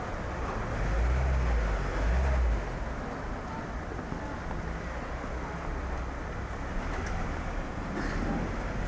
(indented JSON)
{
  "title": "Rua de Sāo Joāo, Angra do Heroísmo, Portugal - Rua São João",
  "date": "2019-11-08 09:57:00",
  "description": "These recordings are part of the Linschoten Workshop, a work done with the students of the Francisco Drummond school of eighth year.\nA sound landscape workshop with which a mapping has been made walking the city of Angra do Heroísmo, a world heritage site, through the Linschoten map, a map of the XVi century, which draws the Renaissance city. With the field recordings an experimental concert of sound landscapes was held for the commemorations of UNESCO. 2019. The tour visits the city center of Angra. Jardim Duque da Terceira, Praça Velha, Rua Direita, Rua São João, Alfandega, Prainha, Clube Náutico, Igreja da Sé, Igreja dos Sinos, Praça Alto das Covas, Mercado do Duque de Bragança-Peixeria.\nRecorded with Zoom Hn4pro.\n*In front of a really good bakery.",
  "latitude": "38.65",
  "longitude": "-27.22",
  "altitude": "22",
  "timezone": "Atlantic/Azores"
}